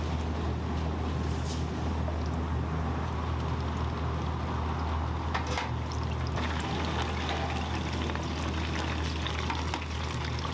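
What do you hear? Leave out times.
Ramen-shop kitchen working noise: a steady low hum under a constant hiss of running and pouring water, with a few sharp clinks.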